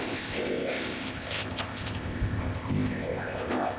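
A few sharp clicks of plastic being handled, as the air-filter box on a Suzuki's engine is opened, over a low steady hiss.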